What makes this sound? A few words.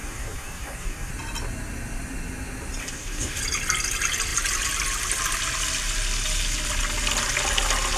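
water tap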